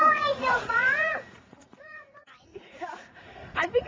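A young child's high-pitched wordless vocalising: one sliding, wavering call lasting about a second and a half, then a brief second call about two seconds in.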